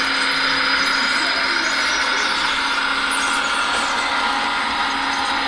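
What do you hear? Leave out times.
Radio-controlled scale model vehicles running: a steady mechanical hum with one constant low tone.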